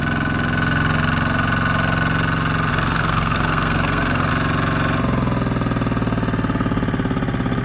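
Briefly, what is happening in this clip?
Kubota ZT155 single-cylinder diesel engine of a two-wheel walking tractor running under load as it drives its mud-caked wheels through deep mud. The engine note shifts abruptly several times.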